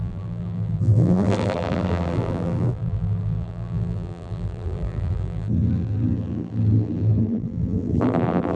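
Car engines revving as cars drive past in an underground parking garage. There is a loud rev that rises in pitch about a second in, a steadier engine drone in the middle, and another loud burst near the end.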